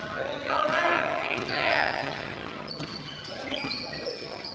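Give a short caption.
Basketball being dribbled and bounced on a hardwood gym floor during play, with indistinct shouting voices of players and onlookers echoing through the gym.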